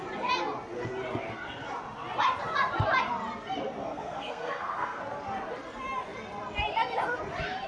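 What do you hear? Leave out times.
Girls' and women's voices shouting and calling out over one another during play, with a background of spectators' chatter.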